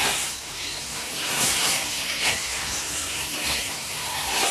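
Several wing slot cars' electric motors whining as they race around the banked track, each whine rising and falling in pitch as a car passes, over a steady rushing noise of the cars on the track.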